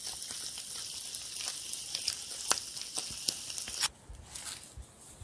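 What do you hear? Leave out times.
Ration meals heating in open foil trays on campfire embers, sizzling as a steady faint hiss with a few sharp crackles.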